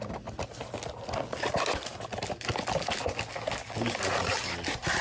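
Cardboard trading-card blaster box being pried open by hand: scraping and rustling of the cardboard with irregular clicks as flaps and tabs give, including a sharp snap about two seconds in and another about three seconds in.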